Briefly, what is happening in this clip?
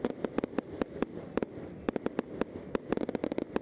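Aerial fireworks bursting in a dense barrage.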